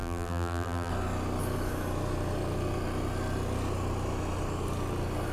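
2008 Yamaha Grizzly 450 ATV's single-cylinder four-stroke engine running at a steady speed.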